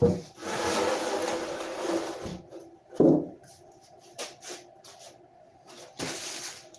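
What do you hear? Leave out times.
A heavy old wooden plank is set down and shifted on a concrete floor.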